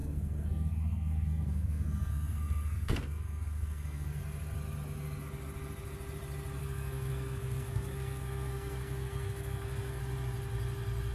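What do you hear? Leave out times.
ZZ4 350 small-block V8 running through a stainless dual exhaust with X-pipe and mufflers, heard from inside the cab.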